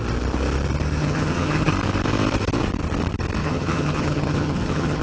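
Aprilia Pegaso 650's single-cylinder engine pulling hard under acceleration, its note rising as the bike gets up to about 70 mph. Heavy wind noise on the helmet-mounted microphone.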